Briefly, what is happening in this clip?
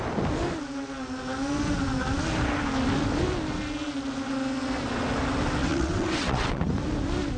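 DarkMax 220 FPV racing quadcopter's T-Motor F60 brushless motors and propellers whining, the pitch swinging up and down with every throttle change over a rush of air noise.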